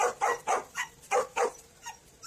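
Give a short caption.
Dogs barking in short runs of two or three barks.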